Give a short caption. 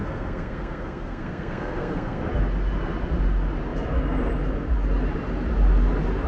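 City street ambience: a steady wash of traffic noise.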